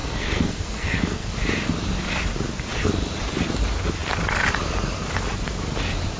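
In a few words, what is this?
cat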